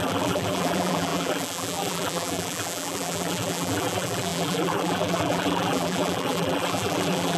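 Steady sizzle of fish cakes deep-frying in hot oil, with a low steady hum underneath.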